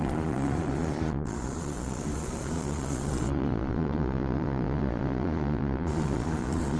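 Jet airliner cabin noise at cruise: a steady low rush of engine and airflow noise heard from a window seat.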